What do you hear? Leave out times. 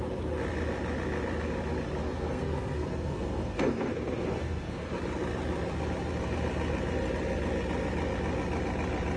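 Ship's engine running steadily while its Advance D300 marine gearbox is shifted between forward and reverse. The note changes a few times as the gears engage.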